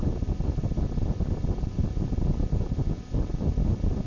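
Loud, irregular low rumbling noise on the microphone, like wind or handling noise, with no clear tones or distinct events.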